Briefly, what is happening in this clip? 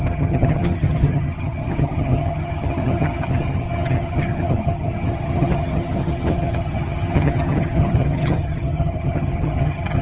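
Wind rushing and buffeting over the microphone of a bike-mounted camera at about 33 km/h, with a steady hum from the knobby mountain-bike tyres rolling on pavement.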